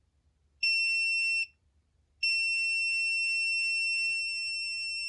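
Eggtimer Quantum flight computer's buzzer beeping at power-up with a single high-pitched tone: a beep ending just after the start, another of under a second about half a second in, then one long tone of about three seconds. This is the startup beep pattern showing the freshly assembled board works.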